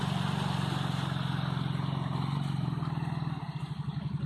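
Off-road vehicle engine running at steady revs, then dropping to a lower, unevenly pulsing note about three seconds in.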